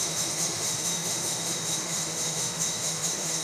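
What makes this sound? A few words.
coffee roaster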